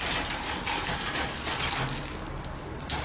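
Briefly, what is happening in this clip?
Wood fire crackling in a steel fire bowl, with clinks and scrapes of metal tongs shifting burning logs on the grate.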